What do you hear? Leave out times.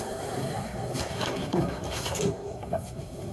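Turntable spinning a canvas: a steady rumbling whir with a faint low hum that starts at once and slowly gets quieter, broken by a few sharp knocks.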